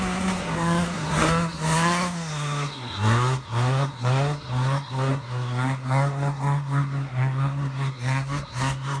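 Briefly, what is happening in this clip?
Off-road 4x4 SUV engines revving hard under load while driving through deep snow.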